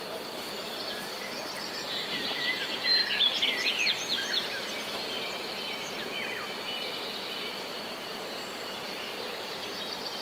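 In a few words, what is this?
birds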